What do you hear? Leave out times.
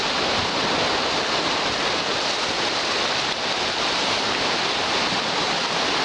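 Small sea waves breaking along the shore and washing over rocks at the water's edge, a steady surf wash with no single loud crash standing out.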